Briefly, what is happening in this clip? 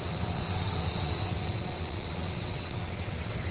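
Diesel tractor engines running steadily under heavy load while pulling a trolley piled with sugarcane.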